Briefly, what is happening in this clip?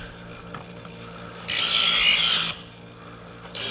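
Chef's Choice electric knife sharpener's motor humming steadily while a dull knife blade is drawn through its coarse grinding stage.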